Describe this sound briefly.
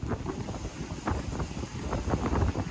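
Wind buffeting a phone microphone on the open top deck of a moving bus.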